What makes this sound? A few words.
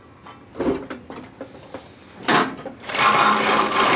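sewing machine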